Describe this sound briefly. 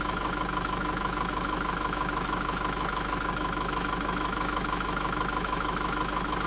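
Car engine running steadily at an unchanging pitch, with no revving.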